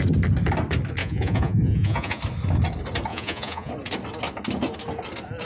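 A moving camel cart rattling and clattering: many quick, irregular knocks from its metal frame and chains. A low rumble underlies the first three seconds.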